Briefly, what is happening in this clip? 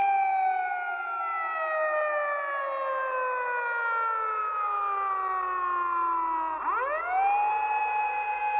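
Siren wailing in long repeating cycles. Each one rises quickly in pitch, holds for a moment.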